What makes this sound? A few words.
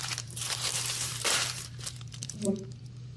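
plastic wrap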